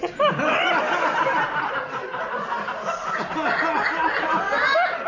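Live audience laughing together, many voices at once, cut off suddenly near the end.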